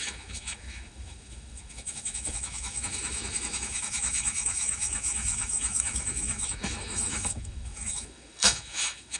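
A swab scrubbing ketchup over a copper 10-yen coin in a small metal dish: a faint, steady scratchy rubbing. About eight and a half seconds in, a single sharp click.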